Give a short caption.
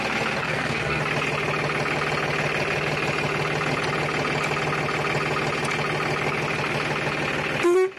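John Deere tractor's diesel engine idling steadily.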